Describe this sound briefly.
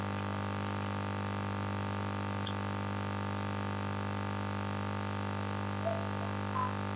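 Steady electrical mains hum with a buzz of many overtones.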